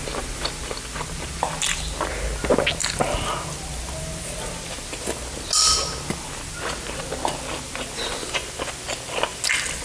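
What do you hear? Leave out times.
Close-miked chewing of grilled skewered street food (intestines and barbecue), with wet mouth clicks and smacks throughout.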